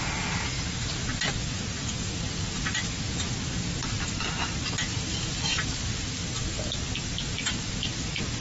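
A metal utensil clicks and taps against a small nonstick saucepan on a camper stove. Single sharp clicks come about a second apart, then a quick run of light ringing ticks near the end. A faint steady hum stops just under a second in.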